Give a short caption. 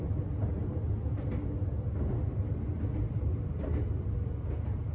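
Meitetsu Tokoname Line electric local train running, heard from inside the carriage: a steady low rumble with a hum that holds through much of the run, and now and then a sharp click.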